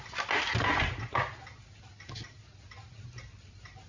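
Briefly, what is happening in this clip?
Plastic one-way gear (ratchet) mechanism in a capsule coffee machine's top assembly, turned by hand.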